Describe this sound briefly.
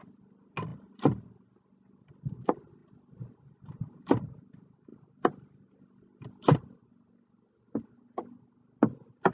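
A small paint-loaded balloon dabbed again and again against a painting on an easel, printing flower heads.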